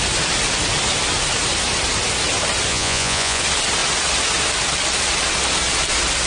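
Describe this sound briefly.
Steady rain, an even hiss across the whole range with a low rumble beneath, used as the masking bed of a subliminal recording.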